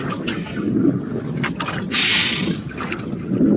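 Water lapping and splashing against a small boat's hull, with wind on the microphone and a few light knocks. A short burst of hiss comes about two seconds in.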